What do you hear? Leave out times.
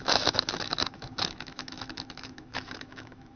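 A small plastic sachet of furikake crinkling as it is torn open and handled, in two clusters of crackling.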